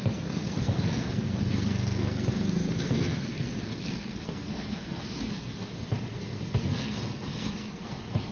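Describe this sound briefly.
Passenger train coaches rolling past on the rails as the express arrives at the station: a steady rumble, with scattered clicks of the wheels over rail joints.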